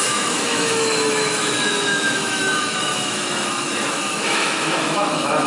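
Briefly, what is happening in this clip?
Electric rice mill grinding rice into flour: a steady machine whine.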